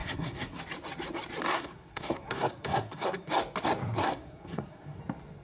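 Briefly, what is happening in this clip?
A farrier's steel rasp being drawn across a pony's hoof wall with the foot resting on a hoof stand, dressing the hoof after shoeing.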